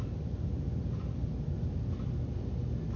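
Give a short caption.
Steady low room rumble, the background hum of a large hall.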